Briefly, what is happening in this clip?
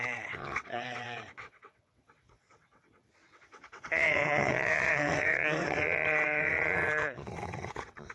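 Belgian Malinois howling and moaning in long, wavering calls, in three stretches with short pauses between.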